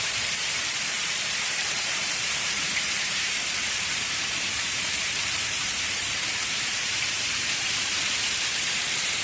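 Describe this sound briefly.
Torrential rain pouring down onto grass and concrete, a steady dense hiss.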